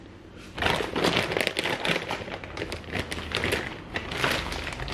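Plastic packaging of store-bought pizza bases crinkling and crackling as it is handled and pulled open, starting about half a second in and going on irregularly.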